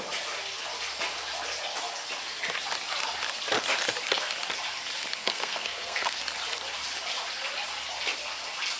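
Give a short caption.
Steady rush of running, splashing water, with a few faint clicks over it.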